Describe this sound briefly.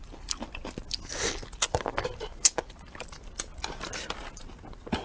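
A person eating: irregular crunching and biting, with chewing, in quick uneven bursts.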